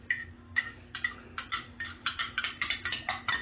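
Metal spoon clinking against the inside of a ceramic coffee mug while stirring, about two clinks a second at first, then quicker and more tightly spaced from about two and a half seconds in.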